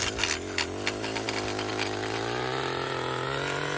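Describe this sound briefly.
Gas-powered stick edger running steadily at high throttle, its engine note dipping briefly a few times as the throttle is eased.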